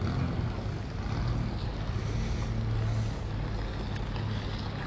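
Steady low rumble of city traffic, with a vehicle engine hum that is strongest midway.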